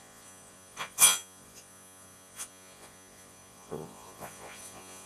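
Drinking glassware clinking a few times in short, sharp knocks, the loudest just over a second in and a small cluster near the end.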